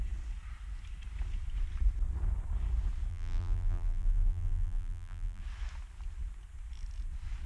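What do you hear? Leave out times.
Wind buffeting the microphone with a steady low rumble, over choppy water lapping and splashing around a kayak.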